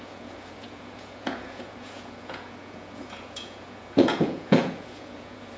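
Comet P40 diaphragm pump's metal housing being handled and wiped out with a rag: a few faint clicks, then two short knocks about half a second apart around four seconds in as the housing is turned over.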